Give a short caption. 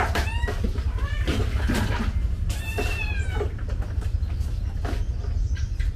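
Cats and kittens meowing while being fed.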